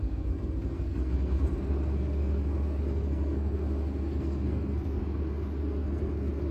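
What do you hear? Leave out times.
Massey Ferguson 399's Perkins 6.354 six-cylinder diesel engine running as the tractor pulls away, heard from inside the cab.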